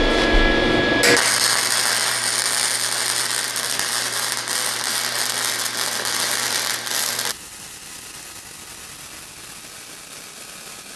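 Flux-core wire-feed welding arc from a Lincoln MIG Pak 140 run on straight polarity (electrode negative): it strikes about one and a half seconds in and crackles steadily over the welder's low hum, running more quietly from about seven and a half seconds in.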